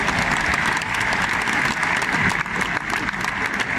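A large bullring crowd applauding a matador's passes with the muleta: dense, steady clapping that neither swells nor breaks.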